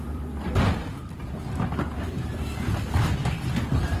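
A scrap material handler's engine runs steadily while its orange-peel grapple slams down onto a school bus about a second in, followed by further metal crunches and clanks as it crushes into the bus roof.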